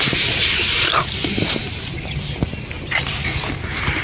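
A short animal call in the first second or so, then a quieter stretch with a few faint high chirps.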